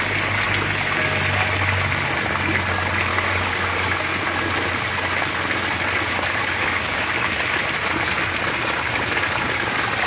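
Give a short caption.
Small garden pond waterfall: water spilling in thin sheets over a stone ledge and splashing into the pond below, a steady even rush of falling water.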